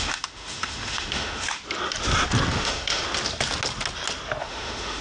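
Scattered sharp clicks and knocks at irregular intervals, the sounds of airsoft play around plywood barricades.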